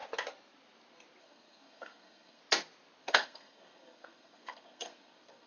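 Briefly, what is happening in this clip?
Irregular sharp clicks and taps of a stiff copper wire being bent and pushed into place against a metal breaker panel enclosure.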